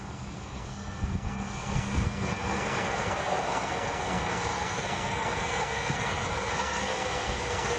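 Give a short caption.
South Western Railway passenger train passing at speed.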